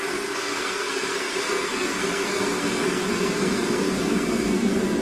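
A low, steady droning hum that slowly grows louder.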